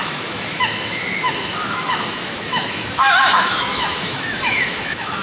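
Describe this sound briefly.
Small birds chirping and singing.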